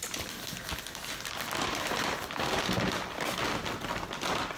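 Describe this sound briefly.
Crinkling plastic packaging as a wrapped shirt is handled and unwrapped.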